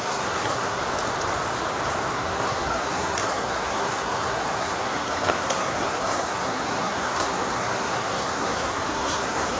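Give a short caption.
Steady rain falling on wet ground, with a few sharp single drips close by.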